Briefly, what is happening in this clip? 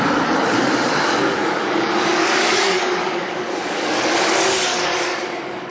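Chevrolet Camaro engines accelerating on the road.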